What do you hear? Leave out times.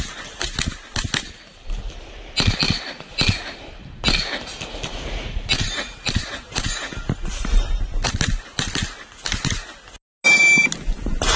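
Grand Power Stribog SR9A2 9mm pistol-caliber carbine firing close by, in quick strings of shots with short pauses between them.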